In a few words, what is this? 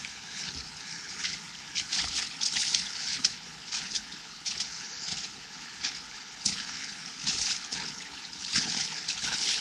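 footsteps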